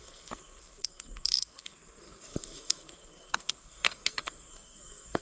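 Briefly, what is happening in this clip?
Steady high-pitched buzzing of a forest insect chorus, with scattered clicks and short rustles of handling and movement through dry leaves.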